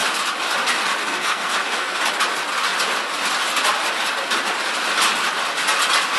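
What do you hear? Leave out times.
Steady rain, a dense even patter of many small drops ticking throughout.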